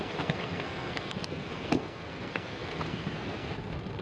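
Steady rushing noise of wind and rolling while riding a bicycle with a loaded camper trailer in gusty wind. A few sharp rattling clicks come about a third of the way in.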